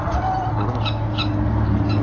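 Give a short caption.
A tom turkey in full strut making its calls.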